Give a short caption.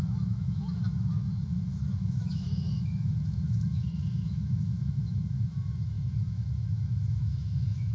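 Steady low outdoor rumble.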